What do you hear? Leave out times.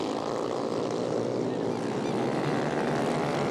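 Several 250 cc racing kart engines running at race speed as the karts lap the track, a dense high buzz whose pitches keep rising and falling as the drivers accelerate and lift.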